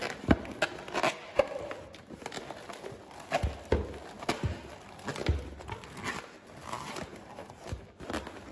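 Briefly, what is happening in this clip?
Latex modelling balloon squeaking and crackling as it is squeezed and twisted in the hands.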